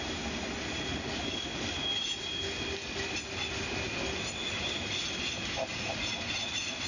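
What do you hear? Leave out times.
Coal train's hopper cars rolling past, their wheels giving a steady high-pitched squeal in two tones over the rumble of the cars.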